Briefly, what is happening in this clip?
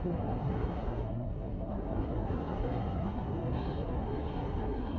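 Strong wind rushing over the microphone of a paraglider in flight. A paragliding variometer beeps rapidly in four bursts of short high tones, signalling that the glider is climbing in lift.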